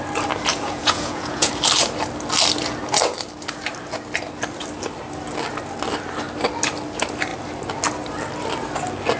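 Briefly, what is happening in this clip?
Crunching and chewing of crispy deep-fried pork mesentery (chicharon bulaklak), close to the mouth.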